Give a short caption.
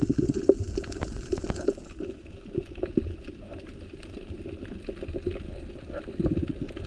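Muffled underwater rumble and churning water picked up by a camera below the surface, with many short clicks scattered through it and a few louder surges.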